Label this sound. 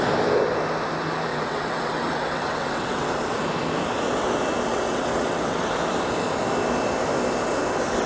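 pressure washer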